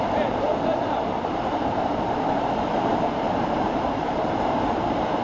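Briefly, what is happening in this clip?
Waterfall pouring into a rock plunge pool: a steady, unbroken rush of falling water.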